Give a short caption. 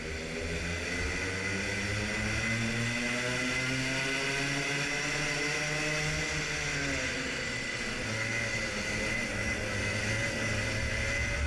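Rotax Junior Max 125cc two-stroke kart engine heard onboard, revving up and down through the corners.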